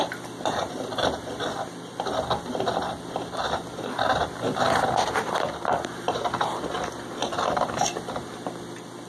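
Pit bull gnawing a hard bone-shaped chew toy: irregular crunching and sharp clicks of teeth on the toy, dying away about eight seconds in.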